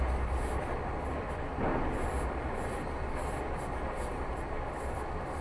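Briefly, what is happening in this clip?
Graphite pencil scratching faintly on drawing paper in short repeated strokes as lines are sketched.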